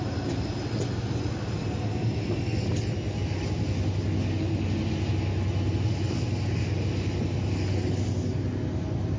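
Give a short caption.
Passenger train running along the track, heard from a coach window: a steady rumble of wheels on rails.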